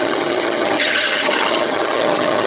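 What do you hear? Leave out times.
Drill press motor running steadily while drilling bolt holes through welded aluminum angle.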